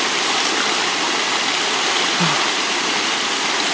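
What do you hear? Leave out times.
Steady rushing hiss of water, even throughout.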